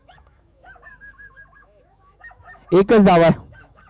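A man's loud, distorted shout about three seconds in, a short sustained call over a commentary microphone, with faint chirping and quiet background voices before it.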